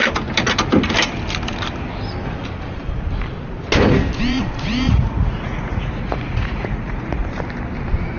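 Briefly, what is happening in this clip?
Toyota Innova's bonnet being shut.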